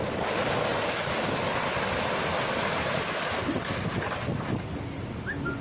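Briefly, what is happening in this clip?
Cyclone-force wind buffeting the microphone over heavy surf breaking on the shore.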